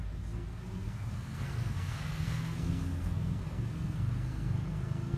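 Engine of an open-sided safari taxi truck running steadily as it drives, heard from the open passenger benches, with a brief hiss about two seconds in.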